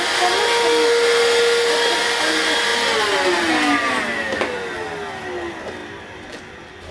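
Dibea F6 cordless stick vacuum running with its crevice tool, then switched off about two and a half seconds in. Its motor whine falls in pitch and fades as it spins down, with a single click partway through.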